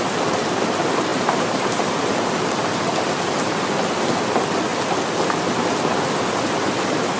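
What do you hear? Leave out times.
Steady rain falling: an even, unbroken hiss with scattered light taps of drops.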